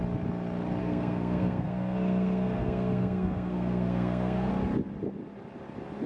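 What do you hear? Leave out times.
Tour boat's motor running with a steady hum.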